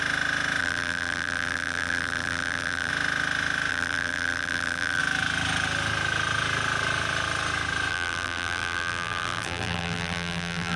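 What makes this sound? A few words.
welding generator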